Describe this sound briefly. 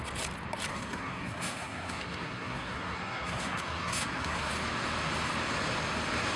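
Bark being scraped and peeled in strips from a green poplar branch: irregular short scraping and tearing strokes over a steady background hiss.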